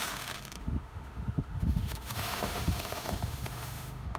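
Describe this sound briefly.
A car tyre rolling over and crushing objects in several separate bouts: liquid-filled balloons, plastic bottle caps among water beads, and juice cartons. There are sharp cracks and pops.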